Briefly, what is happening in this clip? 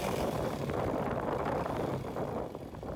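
Motorbike ridden along a sandy road.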